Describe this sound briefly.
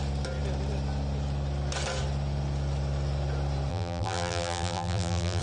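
A tandem road roller's engine runs steadily while its steel drum rolls over rows of liquor bottles, crushing them with a dense crunching and cracking.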